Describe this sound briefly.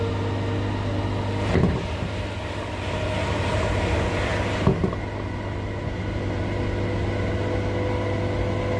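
Class 319 electric multiple unit's traction motors whining under acceleration, heard from inside the carriage: several tones rise slowly in pitch as speed builds, over a steady low hum.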